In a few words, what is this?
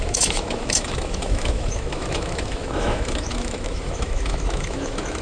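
wind noise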